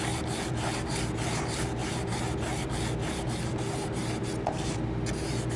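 320-grit silicon carbide abrasive paper rubbed by hand on a G-10 fiberglass strip in quick back-and-forth strokes, about three a second, dry-abrading the surface to roughen it for bonding a strain gauge. A single sharp click comes a little past four seconds in, and the strokes pause briefly just after it.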